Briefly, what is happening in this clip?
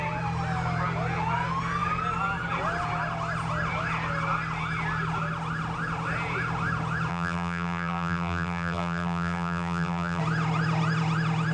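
Several fire truck and ambulance sirens sounding at once.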